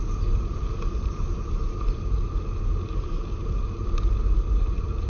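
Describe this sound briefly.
Wind rumbling over the microphone of a camera riding along on a moving bicycle, a steady low rumble with a faint steady tone above it.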